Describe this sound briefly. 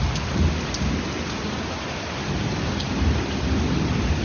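Heavy rain falling steadily.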